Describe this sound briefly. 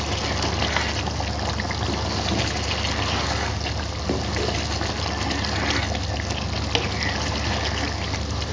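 Chicken pieces sizzling and bubbling in hot oil and masala in a non-stick wok while being sautéed (bhuna) and stirred with a wooden spatula, with small crackles and soft scrapes.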